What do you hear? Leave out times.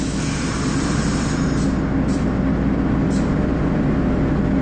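R62A subway train standing at a station platform, its equipment humming steadily.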